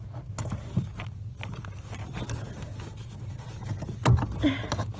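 Clutch master cylinder being worked by hand into its hole in the firewall: small scrapes and taps of the part against the mounting, with one sharp knock about four seconds in. A low steady hum runs underneath.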